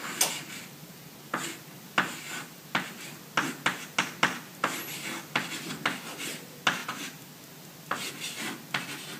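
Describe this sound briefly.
Chalk writing on a blackboard: short taps and scratching strokes in irregular clusters, with brief pauses between groups of strokes.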